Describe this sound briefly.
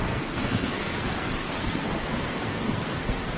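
Rain-swollen forest creek rushing and splashing over small rocky cascades.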